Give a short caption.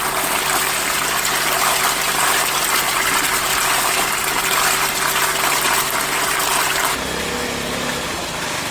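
Spring water pouring from a pipe spout into a concrete basin.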